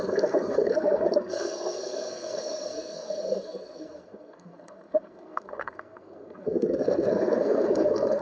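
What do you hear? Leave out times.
Scuba diver breathing through a regulator underwater.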